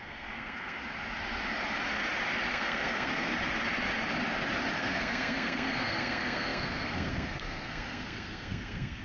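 EN57-type electric multiple unit passing close by as it leaves the stop. Its rushing run-by noise swells to a peak about halfway through and fades as the train moves off.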